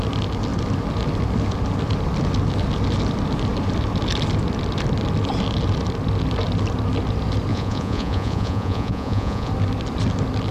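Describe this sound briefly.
Bicycle rolling along a paved trail.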